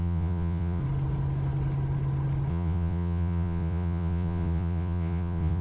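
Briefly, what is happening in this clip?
Car driving at a steady speed: a steady engine drone over road rumble.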